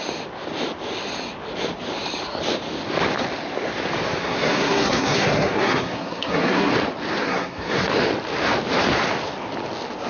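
Jacket sleeve rubbing and brushing against the camera microphone: a rough, irregular scraping rustle that grows louder through the middle and eases off near the end.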